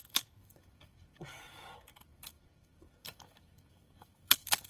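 Scattered small clicks and knocks, as of objects being handled, with a brief rustle about one and a half seconds in and a quick cluster of sharper, louder clicks near the end.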